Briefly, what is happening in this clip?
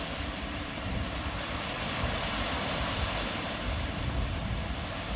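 Steady rushing of water pouring over a concrete weir spillway.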